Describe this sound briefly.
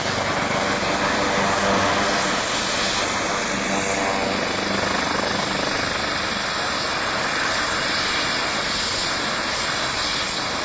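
Helicopter running on the ground with its main rotor turning as it taxis, a steady high-pitched turbine whine over loud engine and rotor noise.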